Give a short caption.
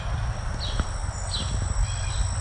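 Summer outdoor ambience fading in.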